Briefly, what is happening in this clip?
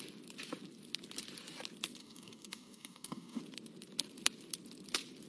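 Fine painting tool dabbing and scratching on watercolour paper close to the microphone.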